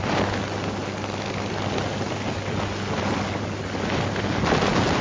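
Helicopter lifting off close by: a steady rushing of rotor wash and turbine noise with a low, even hum, growing a little louder near the end.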